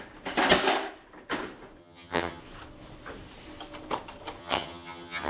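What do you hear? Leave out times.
Hard objects being handled.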